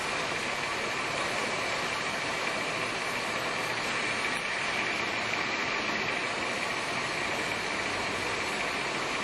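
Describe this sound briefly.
Leblond Servo Shift engine lathe running, giving a steady machine hum with a constant high-pitched whine.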